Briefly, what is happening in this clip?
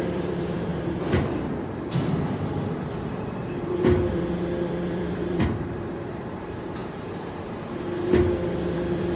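Sectional spiral flight making machine forming steel discs into helical flight blades.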